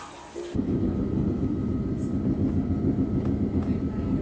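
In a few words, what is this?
train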